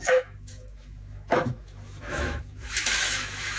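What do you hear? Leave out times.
Kitchenware being handled on a countertop: several sharp clicks and knocks.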